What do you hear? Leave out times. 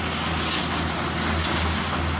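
Engine of a ride-on trencher running steadily as it cuts a trench through wet, muddy ground for a water line.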